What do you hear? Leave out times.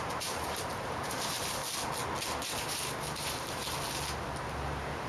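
Crinkle ball toy crackling in short, uneven bursts as a kitten bites, carries and bats it.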